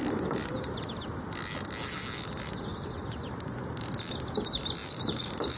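Spinning reel being cranked in short bursts of high whirring, with pauses between, as a hooked common carp is reeled in on light tackle; a few light knocks in between.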